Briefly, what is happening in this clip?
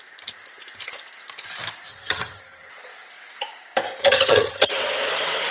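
A string of kitchen cooking sounds.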